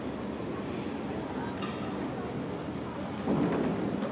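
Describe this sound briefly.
General murmur of voices and hall noise around a velodrome start line, steady throughout.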